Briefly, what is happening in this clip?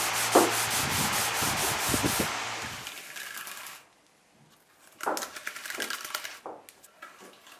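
A sanding pad rubbing over the willow of a cricket bat's edge in quick, rhythmic strokes, over a steady hum, with a few light knocks.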